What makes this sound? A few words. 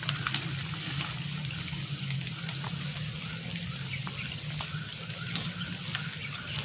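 animal calls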